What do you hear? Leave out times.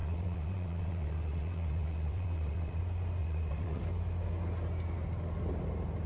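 Sling TSi light aircraft's Rotax 915 iS engine and propeller running steadily, heard loud inside the cockpit as the plane moves along the runway, with a deep, even hum.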